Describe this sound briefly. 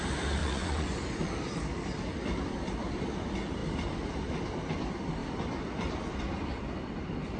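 ScotRail diesel multiple unit pulling away from the platform.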